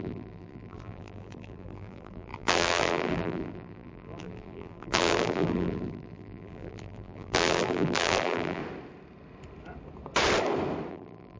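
Taurus PT111 G2 9mm pistol fired five times at a slow, even pace, about two and a half seconds apart, with two shots close together near the middle. Each shot rings and echoes in an indoor shooting range.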